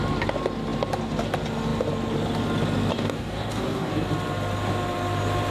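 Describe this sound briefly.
Hydratrek tracked amphibious vehicle driving slowly on pavement, its engine and drive running steadily with scattered sharp clicks.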